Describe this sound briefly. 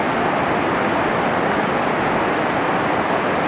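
Whitewater rushing over a low river weir and churning through the rapids below, a loud, steady noise.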